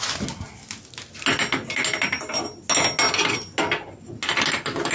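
Metal hand tools clinking and clattering as a wrench and socket are picked from a pile of tools and handled, in irregular spells of clatter with short metallic rings.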